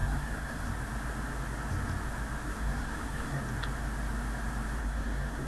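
Steady background hiss over a low hum: the recording's room tone, with no other sound.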